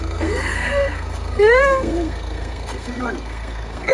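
People's voices making short exclamations that the recogniser did not write down, the loudest a rising-and-falling cry about one and a half seconds in, over a steady low hum.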